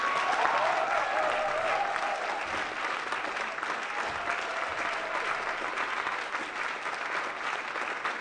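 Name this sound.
audience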